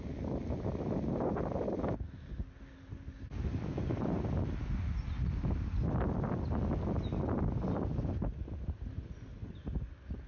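Wind buffeting the microphone of a camera moving along a road, a rough low rumble in gusts. It drops away for about a second after two seconds in, and again near the end.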